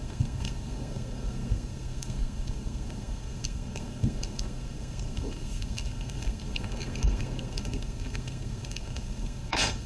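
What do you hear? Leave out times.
Hard plastic parts and joints of an action figure being handled: scattered small clicks and rattles.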